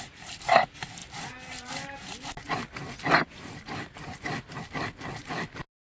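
Stone pestle of a shil-nora rubbing and scraping back and forth over poppy seeds on a wet stone grinding slab, grinding them to a paste in repeated strokes, with louder grating strokes about half a second in and midway. The sound cuts off abruptly shortly before the end.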